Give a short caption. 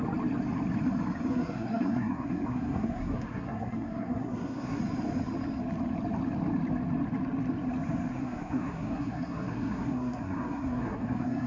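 Underwater ambience in a bathtub: a steady, muffled low rumble of moving water as heard with the ears below the surface.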